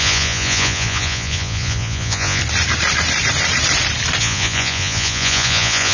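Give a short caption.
Coffee-tree branches and leaves rustling, with irregular sharp cracks and scrapes as branches are cut and pulled out during pruning.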